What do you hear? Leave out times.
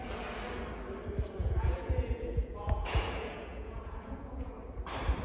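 A dog running on rubber floor matting, its paws making a quick run of dull thumps as it goes out to fetch a dumbbell and comes back.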